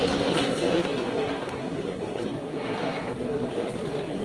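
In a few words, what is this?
skiing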